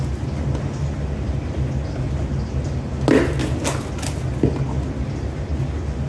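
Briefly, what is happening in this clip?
Flour being poured from a plastic storage box into a glass mixing bowl on a kitchen scale: a few sharp knocks and clicks.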